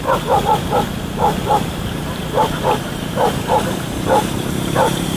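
An animal calling over and over in short croak-like calls, about two a second, over a steady low hum.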